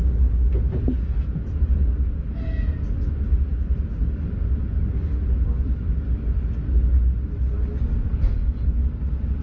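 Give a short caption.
ES2G Lastochka electric train heard from inside: a steady low running rumble with a few sharp clicks.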